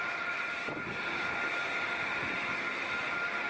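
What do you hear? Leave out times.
Steady jet aircraft noise: a loud, even rushing with a high, steady whine over it.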